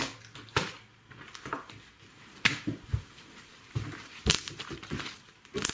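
Slime being squished, stretched and pressed in the hands close to the microphone, giving irregular sharp pops, clicks and crackles with quieter stretches between.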